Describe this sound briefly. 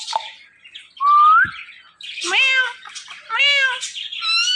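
Indian ringneck parakeet calling: a long run of sharp rising whistles and arched squawking chirps.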